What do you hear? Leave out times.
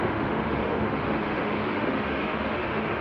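Helicopter flying overhead with a steady rotor and engine noise.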